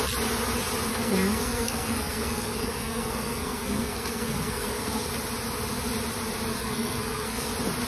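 Many honey bees buzzing in a steady hum from the disturbed colony. Now and then a single bee flies close past, its buzz briefly rising and falling in pitch.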